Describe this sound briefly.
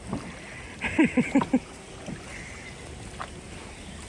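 A rowboat being rowed: faint oar splashes and small scattered knocks.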